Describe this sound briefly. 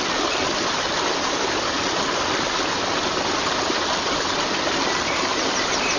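Steady running water of a trickling stream.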